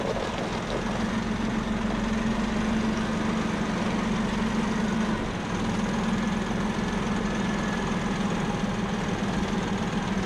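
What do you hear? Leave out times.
Tractor diesel engine idling steadily, an even low hum.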